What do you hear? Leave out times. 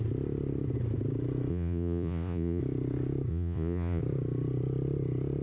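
Dirt bike engine running under way on a rutted dirt track, its note dipping briefly again and again as the throttle is rolled off and on, with rattles from the bike over the ruts.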